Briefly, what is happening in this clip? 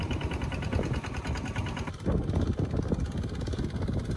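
Single-cylinder diesel engine of a two-wheel walking tractor running hard as it drags a loaded rice trailer through deep mud.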